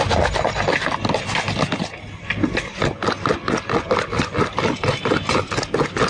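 A green plastic hand churner with a star-shaped head whirled fast in a red plastic jug of aloe vera gel juice. It makes a rapid wet clatter of plastic knocking on plastic and liquid sloshing, about four or five strokes a second, with a short pause about two seconds in.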